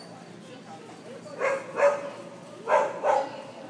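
A dog barking four times in two quick pairs, short pitched barks about a second apart.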